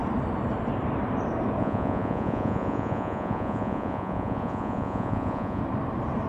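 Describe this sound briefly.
Airbus A380-842 airliner passing overhead on approach with its landing gear down: steady jet engine and airframe noise that slowly fades as it moves away.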